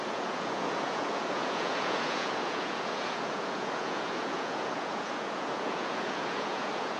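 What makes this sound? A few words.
ocean surf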